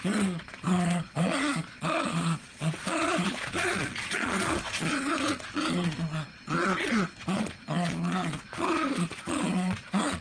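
Small mixed-breed dog play-growling while it bites and tugs at a bare foot: a continuous string of short growls, about two a second. It is rough play, not aggression.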